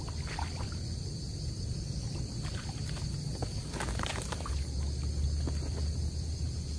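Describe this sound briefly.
A hooked snakehead splashing and thrashing at the water's surface as it is played toward the bank, in several short sharp splashes over a steady low rumble.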